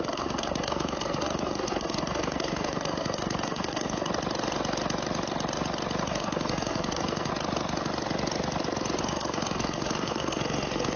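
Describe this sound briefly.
Twin-cylinder engine built from two Maytag Model 92 two-stroke singles, running steadily with a fast, even firing beat.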